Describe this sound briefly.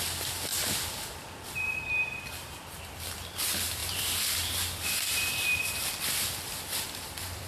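Footsteps through dry leaf litter on the forest floor.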